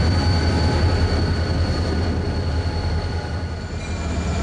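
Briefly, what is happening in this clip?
Two EMD SD40-2 diesel-electric locomotives with turbocharged 16-cylinder 645 engines passing while pulling a freight train.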